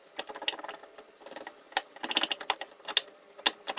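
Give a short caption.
Kitchen knife scraping and cutting the skin off a piece of fresh ginger root on a wooden cutting board.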